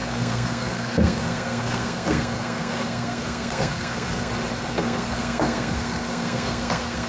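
Wooden spatulas tossing rice noodles in a metal cooking pot. They knock against the pot about five times, loudest about half a second in, over a steady low hum.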